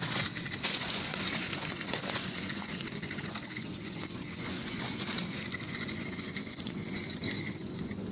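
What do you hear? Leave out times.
Steady high-pitched chirring of insects, with irregular rustling and light knocks close to the microphone throughout.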